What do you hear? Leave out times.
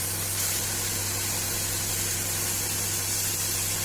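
High-pressure water jet hissing and spattering as it blasts mud off a dump truck's tyre and chassis, over the steady drone of an engine running at constant speed.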